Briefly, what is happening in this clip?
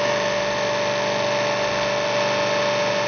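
Homemade iron-core axial flux pulse motor running with a steady electrical whine and hum.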